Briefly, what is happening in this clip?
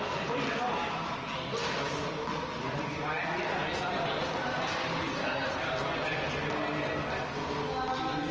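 Indistinct chatter of several voices echoing in a large sports hall, with a few sharp knocks now and then.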